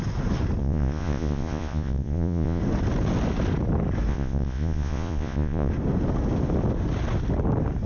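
Strong wind rushing over an action camera's microphone during a fast downhill ski run, with the hiss of skis scraping the snow swelling about once a second as the skier links turns.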